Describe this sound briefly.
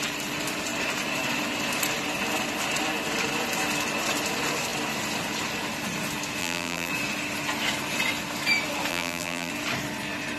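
Automatic tunnel car wash machinery running.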